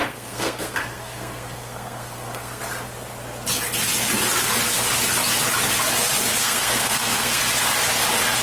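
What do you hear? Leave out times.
Hydroponic nutrient solution being poured from a bucket into a reservoir tank.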